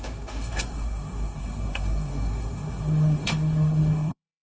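Metal spoon clinking and scraping against a hot sizzling plate as pork sisig mixed with egg is stirred, a few sharp clicks over a steady low hum. The sound cuts off suddenly near the end.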